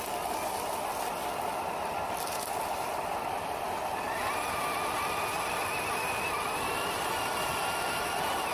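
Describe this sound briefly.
1/10-scale RC crawler's 550 electric motor and gearbox whining with a rattly drivetrain as its wheels churn in sticky mud and leaf litter, the truck stuck.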